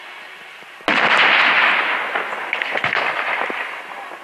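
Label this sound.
fireworks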